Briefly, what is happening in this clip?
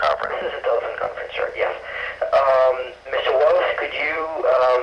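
Speech heard over a telephone line, thin-sounding and cut off in the low range.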